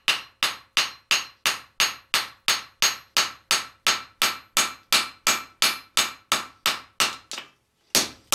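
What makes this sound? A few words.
blacksmith hammer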